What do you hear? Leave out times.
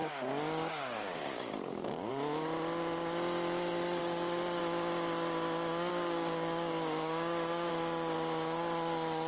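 Battery-powered chainsaw cutting through a wooden post or beam at an angle.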